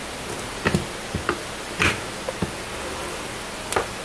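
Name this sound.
soldering iron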